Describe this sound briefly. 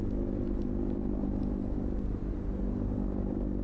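A steady low hum over a rumble, like a motor or engine running, with a few faint clicks.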